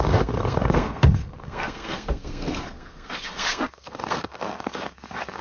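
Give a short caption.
Irregular clunks, scrapes and rustles of hands-on work at a snowmobile's front bumper.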